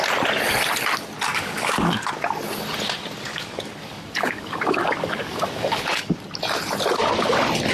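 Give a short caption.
Kayak paddle strokes in shallow marsh water.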